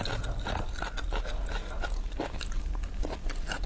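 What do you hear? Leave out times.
Close-miked eating of wide noodles and vegetables in spicy broth: steady wet chewing full of sharp mouth clicks, with a few louder slurps as food is drawn in.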